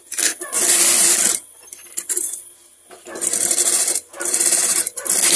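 Sewing machine stitching in six short runs with brief pauses between them, the last run the loudest; a faint high whine carries on between runs.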